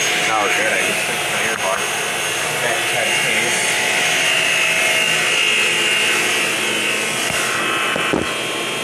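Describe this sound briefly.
Shark Apex upright vacuum cleaner running steadily over carpet, a whining motor hum with held tones.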